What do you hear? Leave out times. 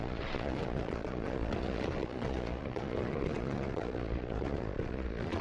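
Fireworks going off in a dense barrage.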